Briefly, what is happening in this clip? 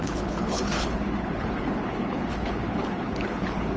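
Paperboard cartons being handled against a cardboard shipping box.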